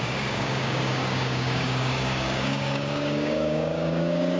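Nissan 350Z's V6 engine and exhaust running loud as the car drives off, with a steady drone whose pitch climbs over the last couple of seconds.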